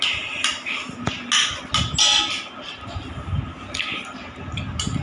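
Scattered light clinks, taps and short scrapes of spoons against steel plates and pots during a meal, at irregular intervals.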